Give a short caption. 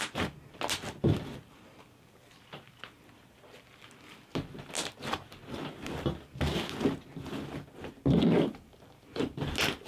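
Clear PVA-glue glitter slime being kneaded, pressed and stretched by hand, giving irregular sticky clicks and small squelching pops with pauses between them.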